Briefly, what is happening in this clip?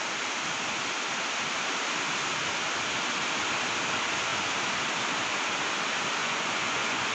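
Heavy typhoon rain pouring down steadily, a loud, even hiss without let-up.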